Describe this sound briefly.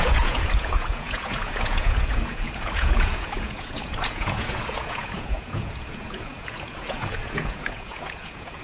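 Night lakeshore ambience: a steady wash of lapping water under an evenly pulsing high trill of night insects.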